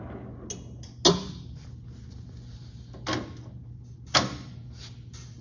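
MSC 14x40 gap-bed engine lathe spinning down, its spindle cut by the chuck-guard safety switch. Then come three sharp clunks of its control levers being worked, about one, three and four seconds in, over a low steady hum.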